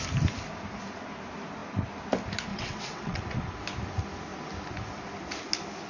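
Steady low room noise with scattered light ticks and scratches of a coloured pencil drawing on paper over a clipboard, and a few soft low bumps.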